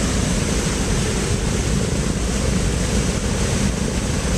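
Three Wright R-3350 Turbo-Compound 18-cylinder radial engines of a Douglas DC-7B running on the ground with their propellers turning. Number two has just fired and joined the other two. The sound is a loud, steady, heavy rumble.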